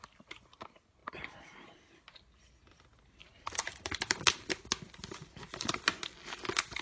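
Plastic snack pouch crinkling as it is handled, a dense run of crackles in the second half after a quieter start.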